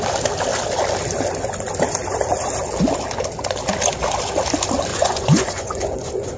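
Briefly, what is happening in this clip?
Hooked trout splashing and thrashing at the surface of the water as it is reeled in: a continuous crackle of small splashes.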